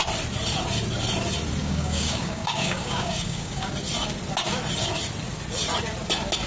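Egg fried rice sizzling in a large iron wok as it is stirred and tossed with a long-handled metal ladle. The ladle clacks sharply against the pan five times, twice in quick succession near the end.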